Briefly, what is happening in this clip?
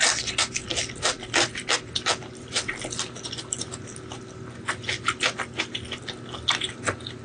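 Close-miked wet eating sounds of a person chewing a spicy chicken liver and gizzard curry eaten by hand: runs of sharp lip-smacks and sticky mouth clicks.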